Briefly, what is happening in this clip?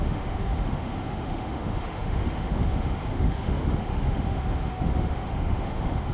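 Suzuki Gixxer SF 250 single-cylinder motorcycle riding along a road, its engine running under a heavy rush of wind over the helmet-mounted microphone.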